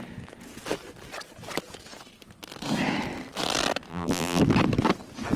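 Irregular crunching and crackling of snow and ice being handled, with short sharp clicks, getting louder and denser about three seconds in.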